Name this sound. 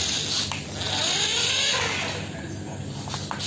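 toy car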